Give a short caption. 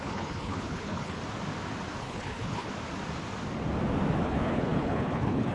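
Steady rush of a shallow river running over rocks and small cascades.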